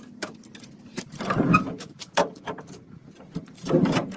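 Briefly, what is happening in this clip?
Scattered knocks, clicks and scrapes of rusty metal as the old UAZ 469's door and window frame are worked by hand, with a few louder bursts of rattling and scraping.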